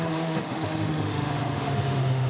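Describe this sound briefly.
Race car engine heard from inside the cabin, running loud and steady.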